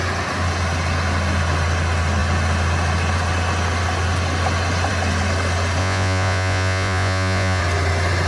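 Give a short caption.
Komatsu D31P bulldozer's diesel engine running steadily with a deep, even hum.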